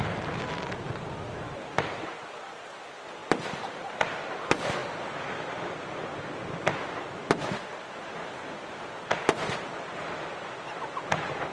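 Aerial firework shells bursting: about ten sharp bangs at irregular intervals, some in quick pairs, over a steady background hum of the crowd.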